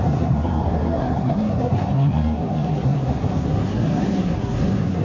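Steady low rumble of car engines as cars drive slowly past one after another, a large SUV passing close by.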